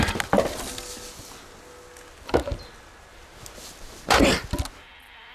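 Axe chopping firewood on a chopping block: two hard strikes about four seconds apart, each followed by the crack of the wood splitting and a short clatter, with a lighter knock between them.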